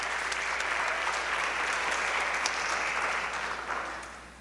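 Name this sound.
audience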